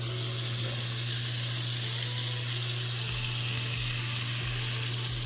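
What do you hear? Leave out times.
Chicken tenders deep-frying in hot oil in an enamelled pot, the oil sizzling and bubbling steadily, over a constant low hum.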